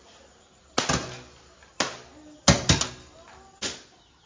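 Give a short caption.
Hand-held Roman candle fireworks firing shot after shot.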